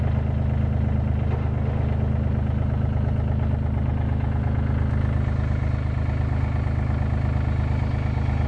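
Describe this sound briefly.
Komatsu WA20-2E wheel loader's 1,200 cc three-cylinder diesel engine (3D78AE) idling steadily.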